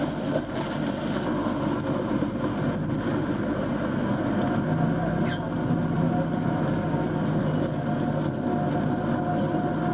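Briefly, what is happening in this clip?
Steady din of a busy city street: many people's voices mixed with traffic noise.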